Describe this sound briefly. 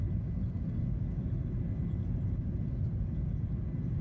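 Steady low rumble in the cabin of a Boeing 737-800 taxiing on the ground, its CFM56-7B engines at taxi power, with a faint high engine whine above it.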